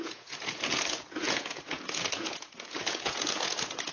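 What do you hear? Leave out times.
Crunchy rolled corn tortilla chips (Takis Intense Nacho) being bitten and chewed by two people.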